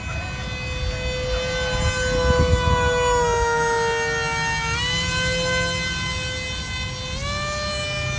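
Motor of a foam board RC F-22 Raptor model jet whining as it flies past close overhead. The whine grows louder about one and a half to two and a half seconds in and slides slowly down in pitch, then jumps up in pitch twice, about four and a half and seven seconds in. Low wind rumble sits beneath it.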